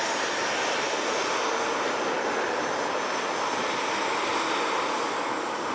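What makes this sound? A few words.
jet engine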